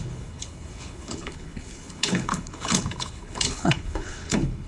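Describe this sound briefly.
Socket wrench clinking and scraping against metal bolts and brackets in an engine bay as it is worked onto a bolt.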